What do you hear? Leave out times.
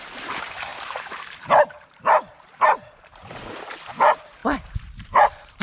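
A dog barking.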